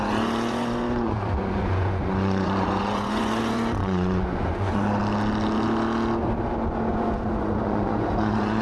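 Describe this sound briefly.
Alfa Romeo Giulia Quadrifoglio's twin-turbo V6 accelerating hard through the gears.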